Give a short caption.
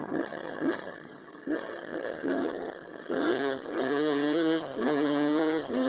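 Yamaha YZ250 two-stroke dirt bike engine under way, recorded from on the bike. Its pitch rises and falls with each twist of the throttle and each gear change.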